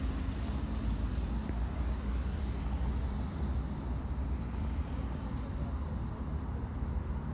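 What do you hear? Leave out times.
Wind buffeting the microphone, a steady low rush, over continuous road traffic noise with a faint engine hum.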